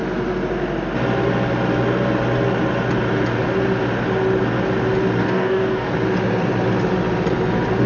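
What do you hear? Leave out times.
Diesel engine of a 75-horsepower New Holland loader tractor running steadily.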